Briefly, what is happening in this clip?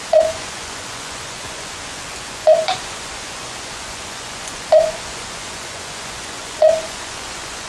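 Garmin dezl 760 LMT sat-nav sounding its short key beep for each tap on the touchscreen.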